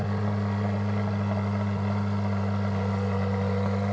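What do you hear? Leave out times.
Corvette C8 Z06's 5.5-litre flat-plane-crank V8 running at a high, steady idle just after start-up.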